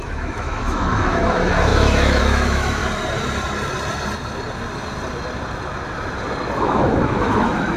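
Motor vehicles passing close by on a road. One swells to a peak about two seconds in and fades with a falling pitch, and a car approaches and passes near the end.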